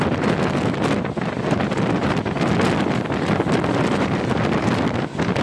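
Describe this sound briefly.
Heavy wind buffeting the microphone out of a moving passenger train's coach, over the steady running noise of the train at speed.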